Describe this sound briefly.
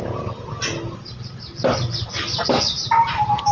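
Sharp snaps of leafy vegetable stems being broken by hand, six in all, with rapid high chirping of small birds and chickens calling in the background.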